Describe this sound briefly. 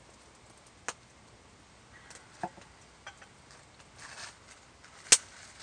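A wood campfire crackling with scattered sharp pops.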